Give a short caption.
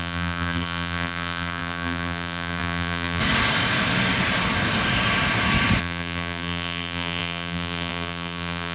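2013 Chevrolet Silverado service truck driving slowly around a paved lot, heard as a steady rumble with uneven low thumps running through it.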